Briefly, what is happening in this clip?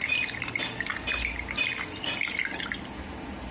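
Water poured from a cup over a coin held above a plastic tub, splashing and dripping into the liquid.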